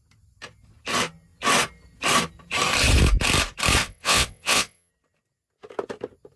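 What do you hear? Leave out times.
Metal hand tools clinking, knocking and scraping in irregular sharp clicks.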